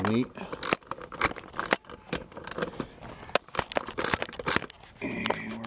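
Irregular sharp clicks, taps and scrapes of metal from hands and a tool working a security light fixture's mounting hardware.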